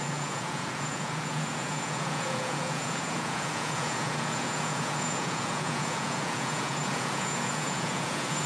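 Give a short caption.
Marine One, a VH-3D Sea King helicopter, running its turbine engines steadily on the ground.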